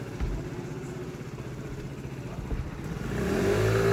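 A motor vehicle's engine running with a steady pulsing hum. Near the end a vehicle passes close, growing louder, its pitch rising and then falling.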